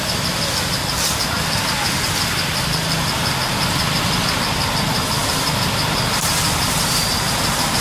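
Steady outdoor background noise: a low hum with a fast, even, high-pitched pulsing over it, and a couple of brief hissing sounds.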